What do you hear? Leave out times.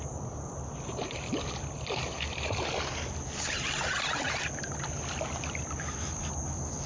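A hooked redfish being fought beside a fishing kayak.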